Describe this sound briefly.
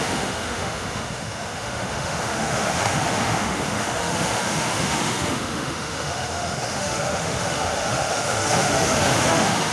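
Small waves breaking and washing up on a sandy beach.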